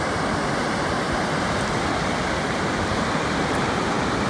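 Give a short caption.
Steady wash of ocean surf breaking on a sandy beach: an even roar with no rises or breaks.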